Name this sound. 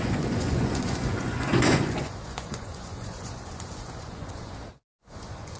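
frying oil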